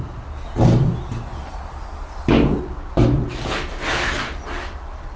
small tunnel under railroad with strange resonance, 35 meters long, 1,5 meter wide, at one end 3 meters high, other end 1.6 meters high. Slowly walking through the tunnel making noise. Recorded with binaural microphones (OKM).